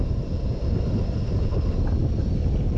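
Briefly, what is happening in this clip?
A steady low rumble throughout.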